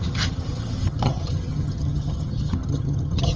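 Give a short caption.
Cardboard tube knocked and rolled across a tiled floor by a playing cat.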